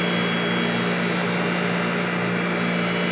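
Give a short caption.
A steady, low electrical hum, like a running kitchen appliance or mains buzz, holding one pitch throughout.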